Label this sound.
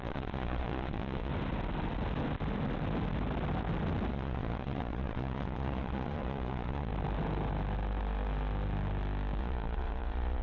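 drone motors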